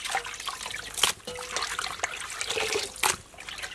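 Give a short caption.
Hands swishing and squeezing raw pork intestines in a metal basin of water to clean them: irregular splashing and trickling that comes and goes, with a few sharp knocks.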